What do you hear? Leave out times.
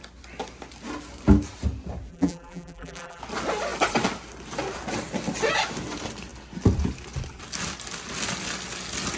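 Packaging being handled during an unboxing: polystyrene foam packing inserts pulled apart and lifted off, and plastic wrapping rustling, in an irregular run of scrapes and rustles with a couple of sharper knocks.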